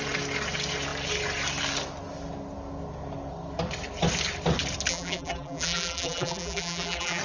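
Water pouring from a watering can onto garden soil, stopping abruptly about two seconds in. A few light knocks and clicks follow.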